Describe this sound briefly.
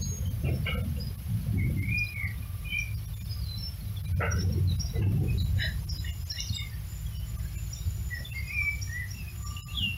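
Small birds chirping and singing over a low rumble.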